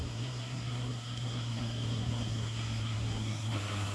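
Motorcycle engine of a tricycle running while underway, heard from inside the sidecar with road and wind noise; the engine note steps up in pitch shortly after the start.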